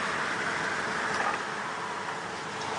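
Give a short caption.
Road traffic: steady vehicle noise, swelling several times as cars pass.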